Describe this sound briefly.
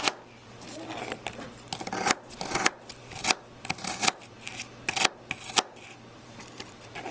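Kitchen knife chopping strawberries.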